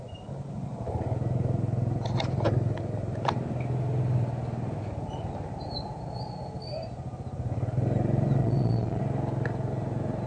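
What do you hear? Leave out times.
A small motorcycle engine running at low speed, its note rising and falling in several swells with the throttle.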